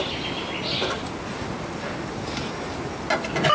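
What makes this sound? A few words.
rooster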